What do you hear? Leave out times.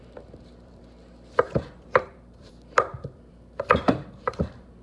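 Kitchen knife chopping avocado on a wooden cutting board: irregular knocks of the blade striking the board.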